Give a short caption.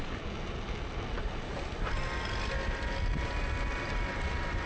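Wind buffeting the microphone and road rumble from a tilting tadpole trike's tyres rolling on asphalt.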